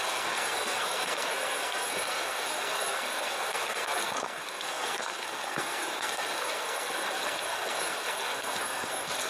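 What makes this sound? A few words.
creek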